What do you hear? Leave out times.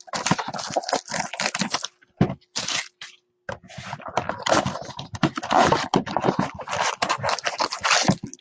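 Cardboard blaster boxes of trading cards being torn open and the foil card packs inside crinkling as they are pulled out and laid down: spells of tearing and crinkling with sharp cracks, broken by short pauses.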